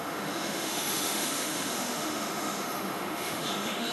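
Soft rustling of a fabric cloth being rolled by hand on a wooden tabletop, over a faint, steady room hum.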